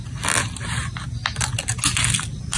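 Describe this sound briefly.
Scissors snipping around glossy foil stickers: irregular crisp snips and clicks, with rustling and crinkling of the sticker sheets between cuts.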